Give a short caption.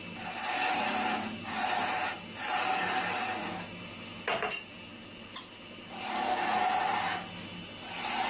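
Wood lathe turning a wooden blank while a turning tool cuts into it.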